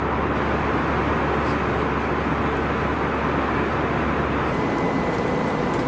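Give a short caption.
Steady engine and air noise inside an airliner cabin in flight.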